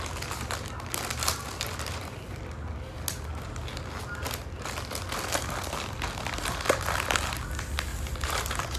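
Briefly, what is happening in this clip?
Clear plastic bag crinkling and rustling, with many small crackles, as it is handled and squeezed around a lump of white slime.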